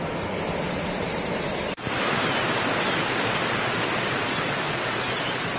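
Steady rushing of a distant waterfall. About two seconds in the sound cuts sharply to a brighter, hissier rush with a few faint high chirps.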